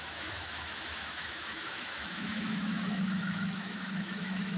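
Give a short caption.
Steady rush of falling water from the ride's artificial waterfalls.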